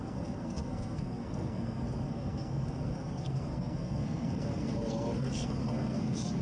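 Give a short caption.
Steady low engine and road rumble heard inside the cab of a moving Ford E-350 van, with scattered light rattles and clicks.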